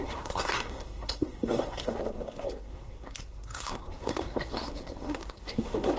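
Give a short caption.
Close-miked eating sounds.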